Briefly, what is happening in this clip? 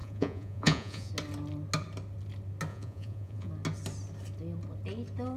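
Metal potato masher knocking and scraping against a stainless steel pot while mashing boiled potatoes, in irregular strokes.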